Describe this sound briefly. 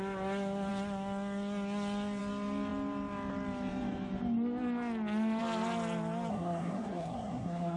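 Race car engines running hard as the cars accelerate and brake on a gravel course, their pitch rising and falling with the revs. More than one engine is heard at once.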